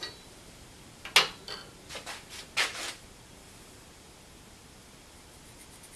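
A steel square clicking and tapping against an aluminum bar as it is handled and taken away, with two sharper taps among several lighter clicks, followed near the end by faint pencil strokes scratching layout marks onto the aluminum.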